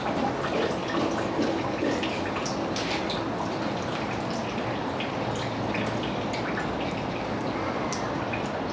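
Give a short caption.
Water from a garden hose running and dripping into a fish-cleaning sink: a steady trickling hiss with scattered small drips.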